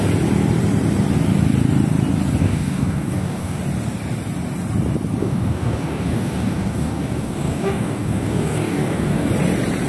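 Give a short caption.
Steady road traffic with cars and motorcycles passing, broken by short horn toots.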